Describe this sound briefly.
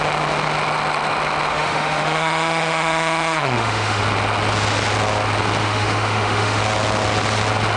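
RC model airplane's motor and propeller droning steadily, heard from a camera on board with wind rushing past.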